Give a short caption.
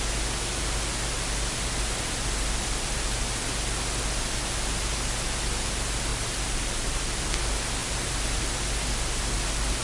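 Steady, even hiss of static-like noise with a low rumble beneath it.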